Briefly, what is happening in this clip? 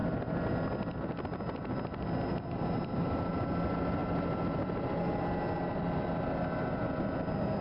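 Helicopter engine and rotor noise heard from inside the cabin in flight.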